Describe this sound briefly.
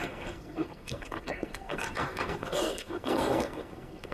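Close-miked eating sounds: slurping of flat noodle strips and wet chewing with small mouth clicks.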